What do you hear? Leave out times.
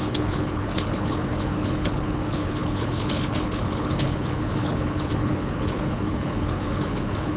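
Knife blade picking and scraping at shallots as they are peeled by hand, making small irregular clicks and papery crackles of dry skin, over a steady low hum.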